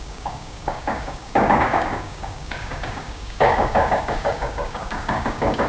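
Rapid pounding knocks on a door, in two bouts, the second longer.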